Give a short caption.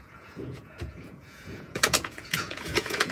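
Soft plastic packaging crinkling and rustling in the hands in several short, irregular bursts, the sound of a face-wipe packet being handled.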